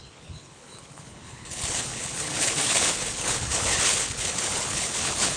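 Plastic carrier bag rustling and crinkling as it is handled and rummaged through, starting about one and a half seconds in.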